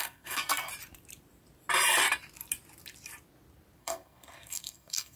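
Hard-boiled egg being peeled by hand: scattered small clicks and crackles of shell breaking and coming away, with one louder scratchy crackle about one and a half seconds in.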